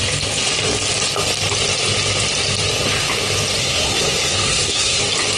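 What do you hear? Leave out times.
Sliced onions frying in hot oil, being fried till golden: a steady sizzle with many small crackles.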